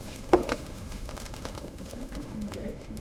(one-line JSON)
{"title": "Perugia, Italy - falling debris", "date": "2014-05-23 14:00:00", "description": "work in progress in the street, small debris falling down from a wall. people walking and street ambience", "latitude": "43.11", "longitude": "12.38", "altitude": "448", "timezone": "Europe/Rome"}